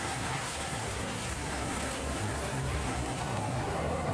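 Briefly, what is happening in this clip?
Race traffic passing on a cobbled road: a peloton of racing bicycles rattling over the cobbles together with the engines of escort motorbikes and team cars, a steady loud rush.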